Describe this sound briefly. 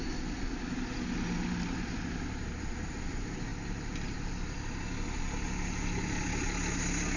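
City street traffic heard from a moving bicycle, with a steady low wind rumble on the chest-mounted camera's microphone.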